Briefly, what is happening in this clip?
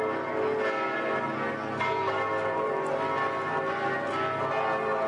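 Several large church tower bells ringing together in a continuous, overlapping peal, many pitches sounding at once without a pause.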